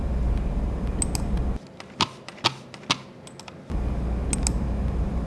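Computer keyboard and mouse clicks: a handful of separate sharp taps, the loudest three close together in the middle, over a steady low background hum that drops out for about two seconds.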